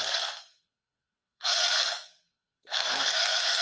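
Handheld battery-powered stitching machine, running on four AAA cells, buzzing with a rapid needle clatter in three bursts as its button is pressed. The first two bursts are short, and the third starts just before three seconds in and keeps going.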